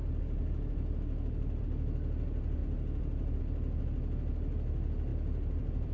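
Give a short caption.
Steady low engine rumble of slow-moving city traffic, with coach buses and cars idling close alongside.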